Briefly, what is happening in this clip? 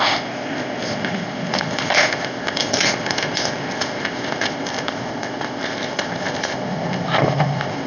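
Irregular small clicks, taps and scrapes of hand assembly: wall-bed hardware being handled and fitted into the upper link pivot hole, and a hex key turning a bolt in a black pivot bracket.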